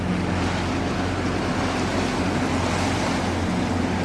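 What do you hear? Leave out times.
Motorboat engine running at a steady speed, with water rushing past the hull and wind on the microphone.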